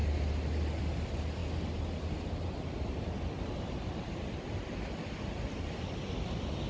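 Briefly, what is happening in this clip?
Steady wash of ocean surf on a rocky shore.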